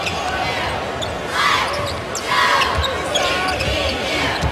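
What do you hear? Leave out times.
Arena crowd noise during live basketball play, many voices at once, with a basketball dribbling on the hardwood court.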